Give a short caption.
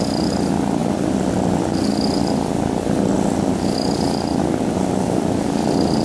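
Kitten purring, a steady low rumble.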